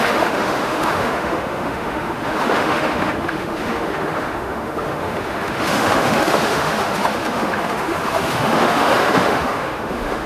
Saint-Jean-Cap-Ferrat, France - Gentle waves at Cap Ferrat
Recorded w/ a ZOOM H1